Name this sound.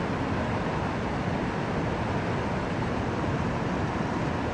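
river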